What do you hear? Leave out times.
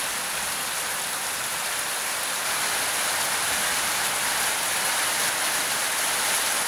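Heavy rain pouring steadily, a dense even hiss.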